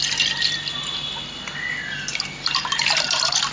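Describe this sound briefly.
Milk poured in a stream into a stainless steel pot, splashing and dripping as it fills.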